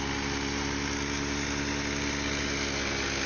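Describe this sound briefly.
Tractor-driven wheat thresher running steadily under load: a constant engine drone with the whir of the threshing drum and fan.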